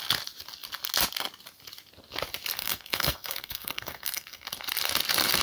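Tape and packaging being pulled and torn off a tightly taped package, with crinkling. It comes as a few sharp rips a second or two apart, then a longer stretch of tearing near the end.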